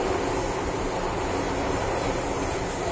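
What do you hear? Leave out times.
MTR M-Train electric multiple unit running in a tunnel, with steady wheel-and-rail noise.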